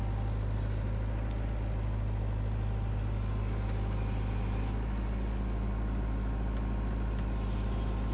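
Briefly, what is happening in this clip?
Hyundai Robex mini excavator's diesel engine running steadily under working load, with its hydraulics, as the bucket digs.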